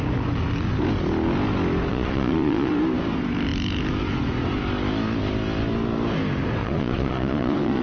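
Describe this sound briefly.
Motocross dirt bike engine running hard, its pitch climbing and dropping over and over as the throttle is opened and shut and the gears change.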